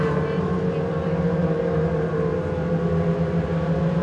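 A pack of mod lite dirt-track race cars running together at speed, their engines making a steady, even drone.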